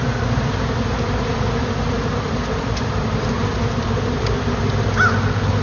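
Honey bees buzzing steadily and faintly around an open sugar-water feeder, the frenzied activity of robbing bees fighting over the feed. A bird gives a short chirp near the start and two more near the end.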